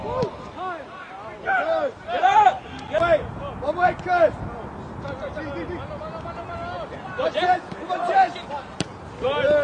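Players shouting short calls to each other across a football pitch, with gaps between the shouts, and one sharp knock near the end.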